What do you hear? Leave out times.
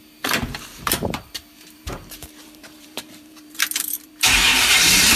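A few knocks and clicks.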